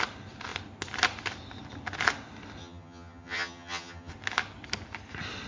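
Factory-lubricated ShengShou Square-1 puzzle being turned by hand, its plastic layers giving irregular soft clicks as they twist.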